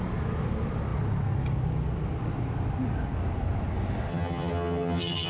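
Steady low street-traffic rumble heard while cycling along a road, with a large dump truck running close by near the end. About four and a half seconds in there is a short pitched sound, then a brief high hiss.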